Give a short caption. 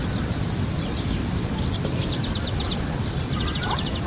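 Crickets stridulating in a very high-pitched buzz that comes in bouts.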